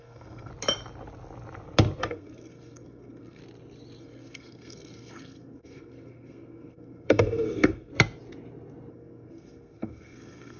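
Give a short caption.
Cooking sounds at a pot: scattered sharp clinks and knocks of a metal spoon and lid against the pot, with liquid being poured and stirred in, over a steady low hum.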